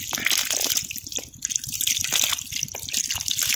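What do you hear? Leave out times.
Water trickling out over mud with many small tengra catfish wriggling and splashing in the shallow flow.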